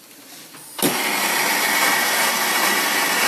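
Handheld gas torch lighting with a sharp pop about half a second in, then its flame hissing steadily as it heats aluminum line set tubing for joining with alloy.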